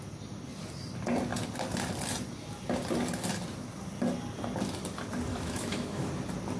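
Pieces of raw green jackfruit dropped into a steel pot of boiling water, a series of short plops and knocks, most of them between about one and four seconds in, over a low hiss.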